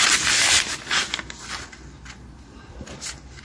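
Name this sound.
paper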